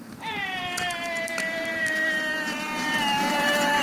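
A long high-pitched yell from a single voice, held for about three and a half seconds and sliding slightly lower in pitch, with two sharp clicks under it near the start.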